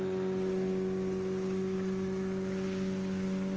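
A small fishing boat's motor running at cruising speed, holding a steady pitch, over a hiss of wind and rushing water.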